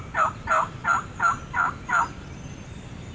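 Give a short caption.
Turkey calling.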